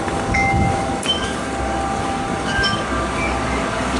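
Wind chime ringing faintly, with a few clear metallic tones struck at scattered moments, each ringing on briefly, over a low steady background hiss.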